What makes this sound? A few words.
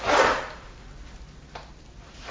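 urination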